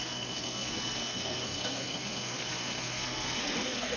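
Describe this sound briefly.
Double-head gantry CNC tube sheet drilling machine drilling steel plate: a steady, loud machining noise with coolant spray, and a steady high-pitched whine over it.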